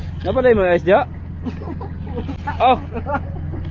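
A steady low engine hum, idling without change, under people's voices: a loud drawn-out call about half a second in and a short "oh" near the end.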